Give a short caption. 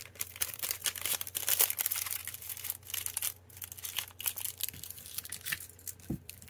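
Clear plastic packaging crinkling and rustling as hands handle small rolls of washi tape, with many small irregular crackles and clicks.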